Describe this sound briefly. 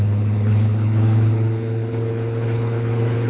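Dodge Viper race car's V10 engine heard from the cockpit, pulling hard as the car accelerates.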